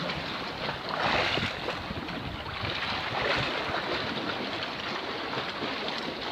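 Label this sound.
sea water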